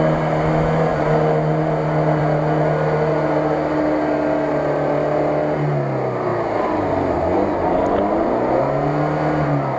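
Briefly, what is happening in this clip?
UAZ-469 off-roader's engine revving up and down under load, its pitch rising and falling.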